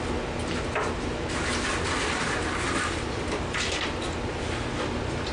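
Frozen chicken pieces being placed and shifted by hand on metal sheet trays: soft scattered rustling and light handling noises, with a sharp click at the start and another about half a second in.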